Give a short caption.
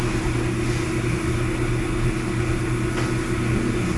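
Steady low mechanical hum.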